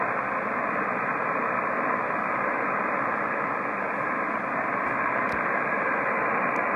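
Kenwood TS-570SG transceiver on 27.385 MHz lower sideband putting out steady receiver hiss (band noise) through its speaker, with no station transmitting. The hiss sounds muffled and narrow, the radio's sideband filter trimming off the top.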